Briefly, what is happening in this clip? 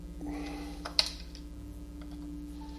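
Sharp plastic clicks and knocks, three of them with a short rustle before the last, as the plastic housing and parts of a Coleco Adam data drive are handled and fitted together by hand.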